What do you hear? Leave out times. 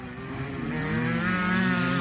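Dirt bikes ride a motocross track, their engines revving up and dropping back through the gears.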